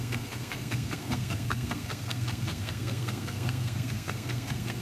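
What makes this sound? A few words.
felting needle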